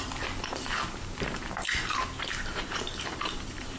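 A woman chewing a mouthful of McDonald's double quarter pounder with bacon close to a clip-on microphone, as a run of small, irregular mouth clicks.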